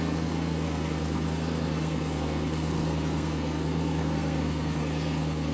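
BMW E92 M3's 4.0-litre V8 idling steadily, heard from inside the cabin. It runs smoothly, with the misfire cured by a new ignition coil.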